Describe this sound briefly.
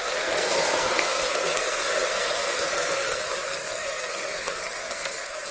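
Washed toor dal, vegetables and spices sizzling in hot oil in a pressure cooker while being stirred with a spatula. The sizzle slowly fades.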